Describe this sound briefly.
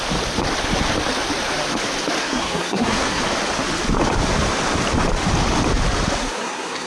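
Fast stream water rushing over rocks while a plastic kayak is hauled through it by its bow line, with irregular knocks and splashes and wind buffeting the microphone.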